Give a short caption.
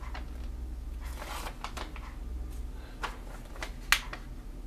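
Paper being handled on a tabletop.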